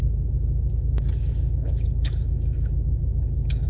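Drinking from a plastic bottle: a few soft gulping and swallowing clicks over the steady low rumble of a car running.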